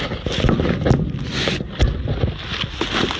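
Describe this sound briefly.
Tiger biting and tearing apart a paper-covered cardboard pumpkin piñata: irregular crackling and ripping with sharp snaps.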